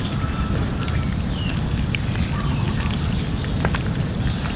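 Cats eating cooked rice from a metal tray: many small clicks and chewing sounds over a steady low rumble. A few faint, short, high chirps come through.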